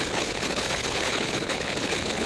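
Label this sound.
motorcycle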